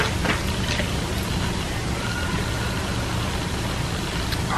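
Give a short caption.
Metal serving utensil cutting down through taco lasagna in a glass baking dish.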